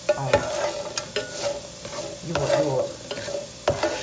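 A spatula stirring and scraping diced potatoes in a nonstick Presto skillet, with several sharp clicks of the utensil against the pan. Under it runs the steady sizzle of the potatoes frying in butter and sausage fat as they start to toast golden brown.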